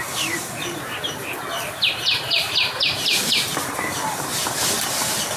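Songbird chirping: a few falling notes, then, about one and a half seconds in, a loud quick run of about seven sharp chirps, each dropping in pitch, at roughly four a second.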